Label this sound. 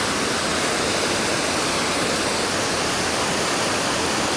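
river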